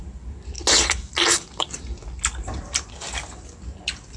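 Teeth biting through a lychee's rough rind to open it: two sharp cracks a second and a second in, then smaller clicks and chewing sounds as the fruit is eaten, close to the mouth.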